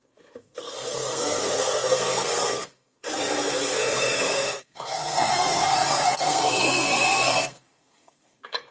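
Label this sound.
drill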